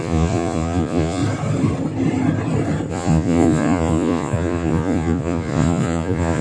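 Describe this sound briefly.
Passenger train running along the track with a steady rumble.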